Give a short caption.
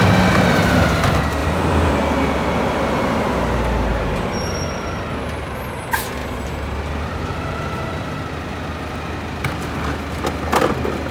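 Mack LEU garbage truck's diesel engine running and revving up and down several times as it drives the hydraulics.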